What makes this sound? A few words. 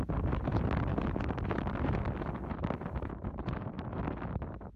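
wind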